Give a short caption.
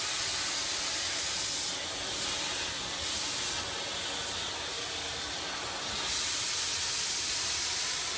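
Backpack vacuum cleaner running steadily.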